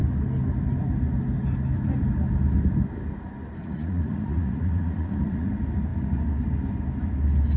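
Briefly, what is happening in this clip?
Steady low hum and rumble of a ropeway cabin travelling along its haul cable.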